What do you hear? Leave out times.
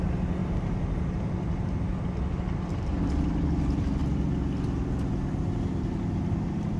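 Semi truck's diesel engine running under way, heard from inside the cab as a steady low drone with road noise.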